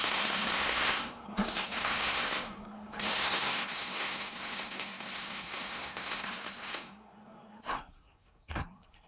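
Wire-feed welder crackling steadily as it welds steel square tubing, in four runs of one to four seconds, the last and longest stopping about seven seconds in, over a steady low hum. A few short knocks follow near the end.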